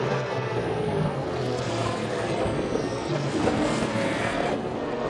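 V8 Supercar race engines running hard out of sight on the street circuit, a loud continuous drone whose pitch shifts as the cars accelerate and change gear.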